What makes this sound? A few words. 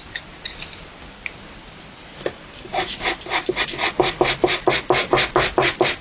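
pencil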